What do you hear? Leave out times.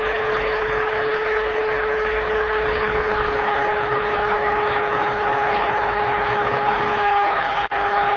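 Benchtop belt sander running with a steady motor whine, and the hiss of the abrasive belt grinding a curved block of wood pressed against it.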